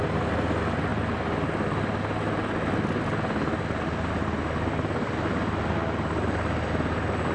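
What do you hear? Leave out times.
Loud, steady aircraft noise with a strong low rumble that barely changes in level.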